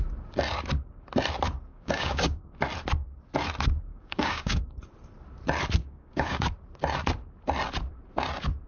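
A white ceramic knife blade pressed edge-down again and again into a thick disc of glittery clear slime, pressing grooves into it. There are about a dozen short sounds, roughly one every two-thirds of a second, with a brief pause near the middle.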